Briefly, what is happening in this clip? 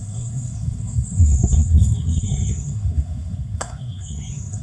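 Birds chirping high and briefly in the background over a steady low rumble.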